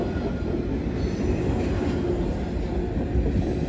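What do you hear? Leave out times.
Freight cars rolling past at close range over bad rail: a continuous, loud rumble and clatter of steel wheels on the track.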